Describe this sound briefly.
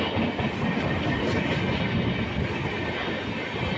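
Express train passing close by at speed: a steady loud rumble of coach wheels on the rails, with a rhythmic clickety-clack as the wheels cross rail joints.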